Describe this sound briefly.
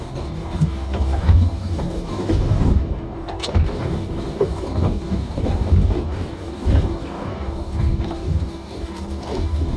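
Wind buffeting the microphone on a boat at sea, with a steady low hum and small clicks from a conventional fishing reel being worked.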